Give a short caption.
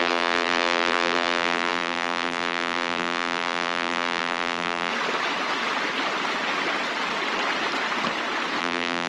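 Shallow rocky creek flowing over stones.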